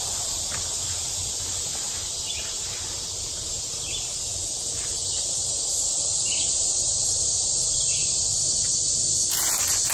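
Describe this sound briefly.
Steady high-pitched chorus of insects in summer woodland, with faint footsteps on the trail now and then.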